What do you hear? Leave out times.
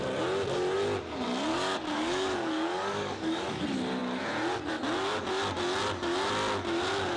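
Supercharged burnout car's engine held at high revs, its pitch wavering up and down as the throttle is worked, over the hiss and squeal of rear tyres spinning on the pavement in a smoky burnout.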